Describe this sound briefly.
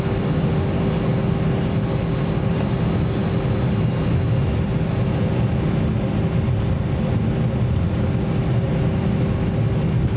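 Cabin noise inside an Airbus A320-200 as it taxis: a steady low rumble with a steady humming tone over it.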